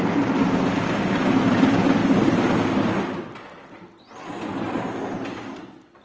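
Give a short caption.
Brushless electric motors driving a large 3D-printed tank through chain-and-sprocket reduction boxes, the drive running with a steady hum under a rough rattling noise.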